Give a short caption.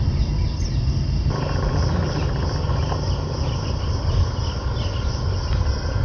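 Natural field ambience of a steady, high insect drone with scattered bird chirps.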